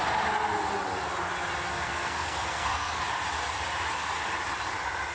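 Passenger train hauled by an electric locomotive passing close by, a steady rolling rumble of wheels on rail that is loudest about half a second in, as the locomotive and first coaches go past, then slowly fades as the coaches run by and the last one clears.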